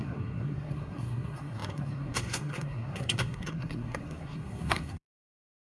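Steel-bladed hand digging tool knocking and scraping down in a fence-post hole, cutting roots: half a dozen sharp strikes, the loudest about three and a half seconds in, over the steady hum of an idling engine. Everything cuts off abruptly about five seconds in.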